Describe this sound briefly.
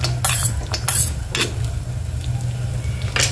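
A perforated metal skimmer scrapes and taps against a metal kadai as chopped almonds, cashews and raisins are stirred and toasted, with the dry bits rattling in the pan.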